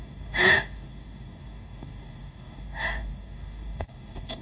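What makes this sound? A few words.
toy figures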